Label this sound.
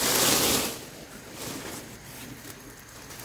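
rustling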